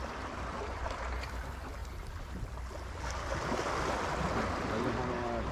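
Sea water washing and lapping against a breakwater, a steady wash that grows a little fuller after about halfway, with wind rumbling on the microphone underneath.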